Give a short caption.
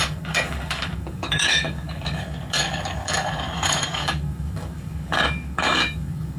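Metal weight plates and chrome dumbbell handles clinking and clanking as they are handled: a string of short metallic knocks, some ringing briefly.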